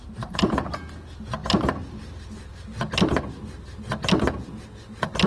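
Strippit Super 30/30 CNC punch press cycling its ram five times, about a second apart, as the foot pedal is worked. Each stroke is a sharp, loud clunk over the steady low hum of the running machine.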